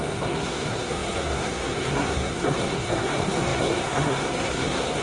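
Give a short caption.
Steady hiss of room noise in a darkened theatre.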